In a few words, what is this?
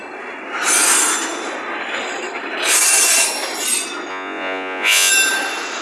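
train wheels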